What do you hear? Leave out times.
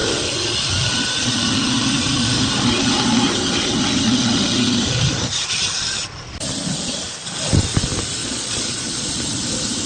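Handheld electric stone cutter with a diamond blade wet-cutting a granite slab: a steady, high grinding hiss of the blade running through the stone.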